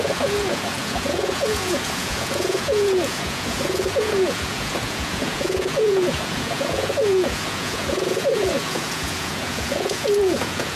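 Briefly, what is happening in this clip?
Pigeons cooing over and over, about nine coos each ending in a falling note, over the steady hiss of heavy rain.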